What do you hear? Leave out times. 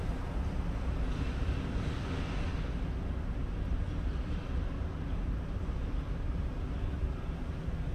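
Steady low rumble with a constant hum, like running engine or traffic noise, holding unchanged throughout.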